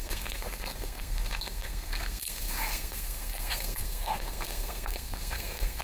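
A person biting and chewing a chocolate-topped pastry: irregular crackles and crunches with each bite and chew.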